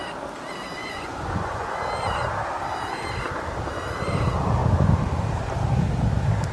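Short, high-pitched animal cries repeating, some gliding downward near the end, with a low wind rumble swelling around the middle.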